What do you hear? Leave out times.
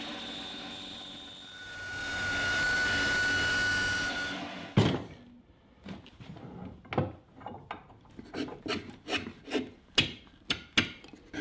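Wood carving of a hat block: a gouge cuts into the wood in quick irregular sharp strikes and scrapes.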